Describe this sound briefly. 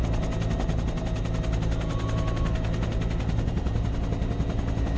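Helicopter rotor blades chopping with a rapid, even thudding over a steady engine drone, heard from inside the cabin with the side door open in flight.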